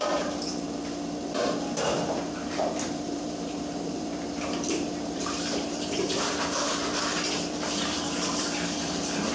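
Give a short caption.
Water boiling in a stainless-steel pot with a crab in it, bubbling and crackling, over a steady low hum.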